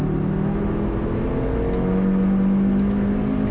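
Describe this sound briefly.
VW Golf 7.5 GTI TCR's turbocharged 2.0-litre four-cylinder heard from inside the cabin.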